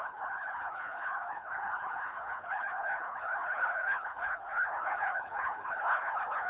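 A large flock of geese-like waterfowl honking in flight, many calls overlapping into a continuous chorus.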